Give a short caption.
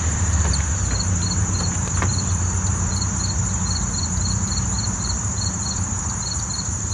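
Insects chirping outdoors.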